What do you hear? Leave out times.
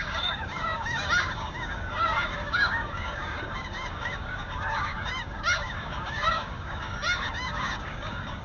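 Snow geese calling: a dense, continuous chorus of many overlapping high-pitched yelps and honks from a large flock.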